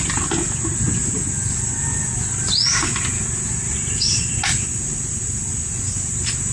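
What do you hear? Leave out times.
Outdoor insect drone, steady and high.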